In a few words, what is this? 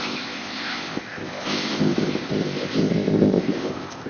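model aircraft engine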